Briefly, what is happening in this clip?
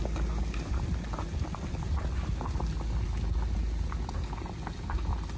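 A metal pot of vegetable soup boiling hard over an open wood fire, bubbling steadily with many small pops over a low rumble.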